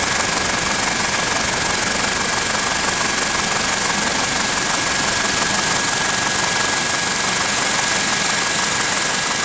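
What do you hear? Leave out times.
Helicopter engine and rotor noise, heard from aboard the aircraft: a steady running drone with a constant high whine.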